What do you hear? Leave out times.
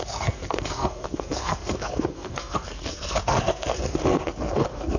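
Close-up chewing of powdery shaved ice.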